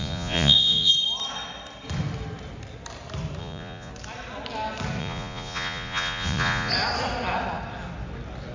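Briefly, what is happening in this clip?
Basketball game in a large gym hall: sneakers squeaking on the hardwood court.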